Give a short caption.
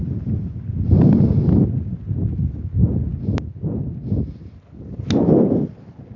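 Gusty wind rumbling on the microphone.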